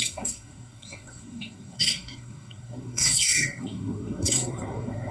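Eating sounds: a metal spoon and fork scraping and clinking on a plate a few times, the longest and loudest scrape about three seconds in, with quiet chewing.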